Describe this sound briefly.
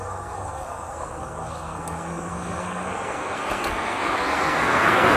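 Steady rush of wind and riding noise from a moving bicycle, with a motor vehicle passing.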